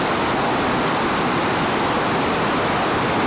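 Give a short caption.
Whitewater rapids rushing, a loud steady roar of churning water.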